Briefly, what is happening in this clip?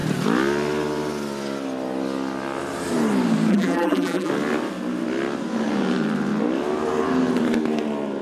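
Racing autocross buggy engines revving high, the pitch dropping sharply and climbing again several times as the drivers lift off and accelerate through the dirt corners.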